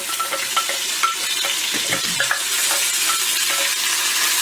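Meat pieces sizzling in hot oil in an enamel pot. Over it, a wooden spoon taps and scrapes again and again as green purée is scraped from a blender jug into the pot, some taps ringing briefly.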